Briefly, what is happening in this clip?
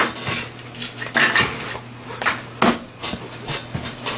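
Handling noise: a few sharp knocks and clatters.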